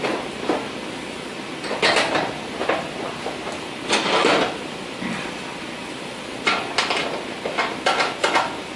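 Scattered metallic clicks and clinks from a garage door's metal hinge and its screws being handled by hand, in small groups with pauses between, the loudest about halfway through.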